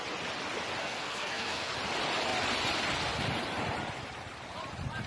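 Small sea waves washing onto a sandy, pebbly beach, with one louder swelling wash about halfway through.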